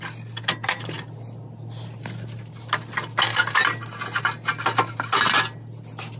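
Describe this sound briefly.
Scattered clinks and knocks of tools being handled.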